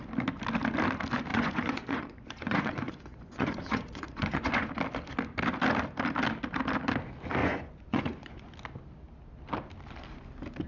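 Pens, markers and paint tubes clicking and clattering against each other and the plastic trays of a drawer as a hand rummages through them. The clatter thins to a few scattered clicks over the last few seconds.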